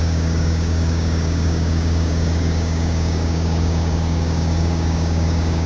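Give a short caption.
Steady drone of a small propeller plane's engine and propeller heard from inside the cabin in flight: a deep, constant hum with air rushing over the airframe.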